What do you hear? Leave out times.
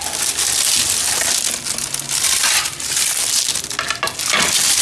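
Clear disposable plastic gloves crinkling as the hands handle and slice cantaloupe wedges on a plate, with scattered small clicks of knife and crockery.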